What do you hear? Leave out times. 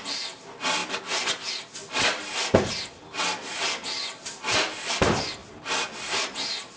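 Old 1930s butane-fuelled generator engine running, a steady, fast, rasping clatter of many rapid strokes.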